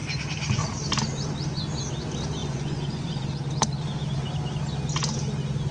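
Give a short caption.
Small birds singing and chirping throughout.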